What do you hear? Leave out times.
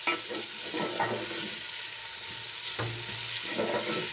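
Chopped onions sizzling in hot oil as they start to brown, stirred with a wooden spoon that scrapes and knocks against the metal pot now and then.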